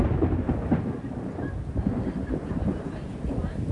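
Heavy tropical rain pouring down onto a swimming pool and lawn: a loud, dense, steady rush with a deep rumble underneath.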